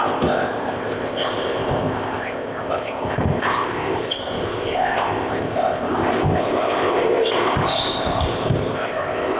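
Badminton rackets striking a shuttlecock during a rally: a few sharp hits some seconds apart, echoing in a large gym.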